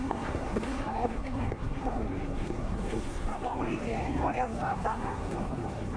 bratislava, market at zilinska street - market atmosphere I
3 September 2010